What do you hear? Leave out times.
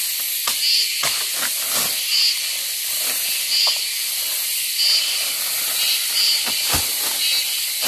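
A steady high insect chorus, hissing and pulsing in short chirrs.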